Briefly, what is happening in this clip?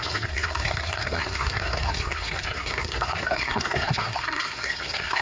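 Slow, shallow creek trickling and babbling over rocks and a small cascade, a steady water sound.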